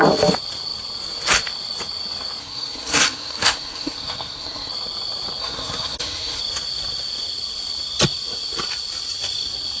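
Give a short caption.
Insects chirring steadily at a high pitch, with scattered sharp knocks and taps throughout and a few short rustling or scraping spells.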